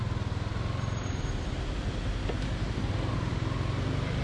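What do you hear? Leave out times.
Yamaha Sniper 155's single-cylinder four-stroke engine running steadily under way, with road and traffic noise around it.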